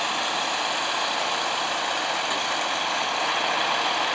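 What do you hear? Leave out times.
Steady running of vehicle engines, with no separate knocks or revs.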